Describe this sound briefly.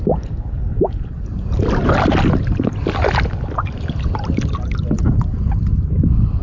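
Water splashing and sloshing over a low rumble.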